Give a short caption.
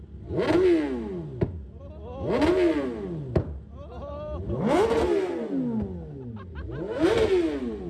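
BMW superbike engine free-revved at standstill.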